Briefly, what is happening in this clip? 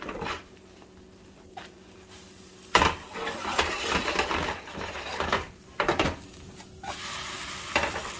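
Food sizzling in a frying pan with a steady hiss.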